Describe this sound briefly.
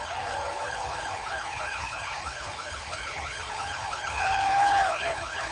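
Siren sounding in a fast yelp.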